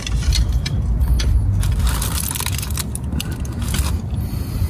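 Channel-lock pliers clicking and scraping on a motorcycle's tight spin-on oil filter as they are set and worked to loosen it: scattered light metal clicks, with a quick run of rattling clicks a couple of seconds in.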